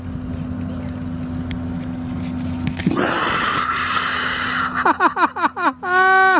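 Steady low rumble with a faint hum; a little over two and a half seconds in, a louder rushing hiss sets in. Near the end a voice gives a quick run of short cries, each falling in pitch, then one held, wavering high cry.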